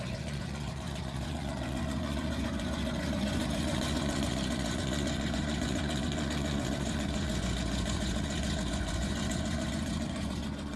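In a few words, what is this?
truck engine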